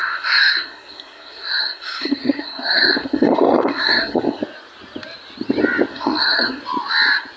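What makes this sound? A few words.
birds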